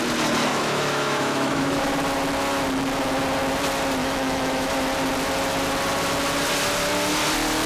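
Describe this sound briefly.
1970 Bud Moore Boss 302 Trans Am Mustang's small-block V8 heard from inside the cockpit, running on track at a moderate pace rather than flat out. The engine note holds mostly steady.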